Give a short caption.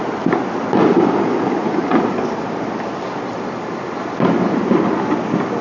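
Fireworks shells bursting in the distance: several sharp, echoing bangs.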